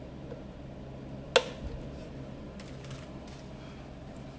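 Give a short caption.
Hands handling wiring and spade connectors inside a metal equipment case.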